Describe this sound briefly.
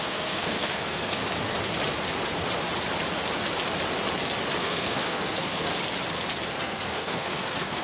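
Steady rain falling, an even hiss with a few sharper drop ticks here and there; no thunder.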